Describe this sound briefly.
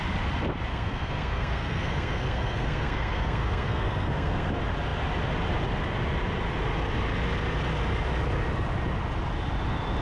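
Steady road noise from a motorcycle riding in highway traffic, with a heavy low rumble throughout.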